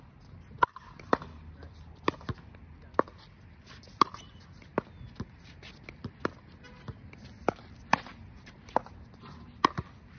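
Pickleball rally: sharp pops of paddles striking a hard plastic outdoor ball, mixed with the ball's bounces on the court, coming irregularly about once every half second to second, over a dozen in all.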